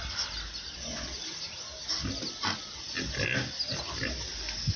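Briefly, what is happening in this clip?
Domestic pigs grunting in short, scattered grunts during mating, a boar mounted on a sow.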